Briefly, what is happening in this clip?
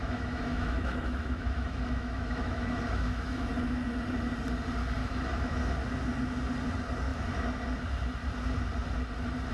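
Yamaha Xenter 150cc scooter's engine running at a steady cruise with wind buffeting a helmet-mounted microphone.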